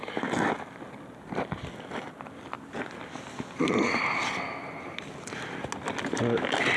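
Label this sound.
footsteps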